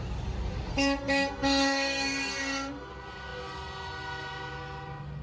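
Semi truck's air horn: two short blasts about half a second in, then one longer blast lasting over a second. Under it, the steady diesel rumble of trucks rolling past.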